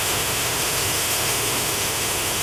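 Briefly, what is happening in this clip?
Tandoori-marinated chicken pieces shallow-frying in hot oil in a pan, with a steady sizzle.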